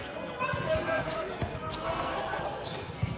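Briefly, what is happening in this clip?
Indoor volleyball rally in a large, echoing sports hall: thuds of the ball being served, passed and hit, with players' shouts and calls throughout and ball bounces from neighbouring courts.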